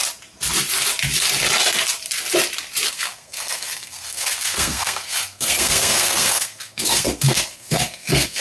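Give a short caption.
Small plastic zip-lock bags of diamond painting drills crinkling and rustling as they are picked up and stacked by hand, in irregular bursts.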